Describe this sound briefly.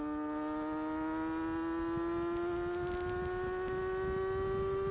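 Kawasaki ZX-6R's inline-four engine heard from the rider's seat, running at steady cruising revs.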